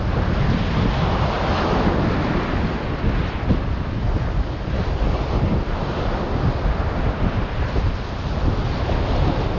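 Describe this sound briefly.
Wind buffeting the microphone with a low rumble, over the steady wash of small surf breaking on the beach.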